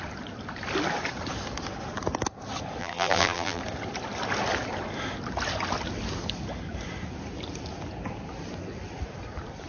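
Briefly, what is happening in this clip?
River water rushing and splashing around a boat drifting downstream, rising and falling in uneven surges.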